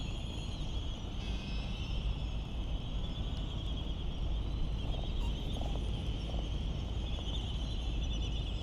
United States Minor Outlying Islands - Laysan albatross soundscape ...
Laysan albatross soundscape ... Sand Island ... Midway Atoll ... recorded in the lee of the Battle of Midway National Monument ... open lavalier mics either side of a furry covered table tennis bat used as a baffle ... laysan albatross calls and bill rattling ... very ... very windy ... some windblast and island traffic noise ...